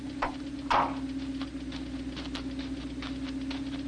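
A car door slams shut about a second in, over the steady hum of the car's idling engine. Then footsteps on stony ground, evenly paced, as someone walks away from the car.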